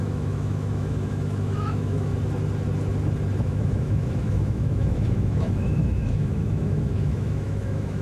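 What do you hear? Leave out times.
Inside a 485-series electric express train car pulling out of the station: a steady low electrical hum with a rumble that grows slightly louder as the train gathers speed.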